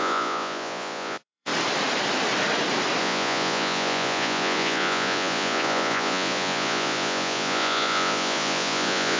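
Water running steadily at a spring fountain, an even rushing noise. It drops out for a moment about one and a half seconds in, then carries on unchanged.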